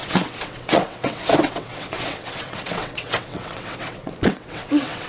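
Handling noise from a shoebox and its paper wrapping: rustling and crinkling with scattered clicks, and one sharp knock about four seconds in.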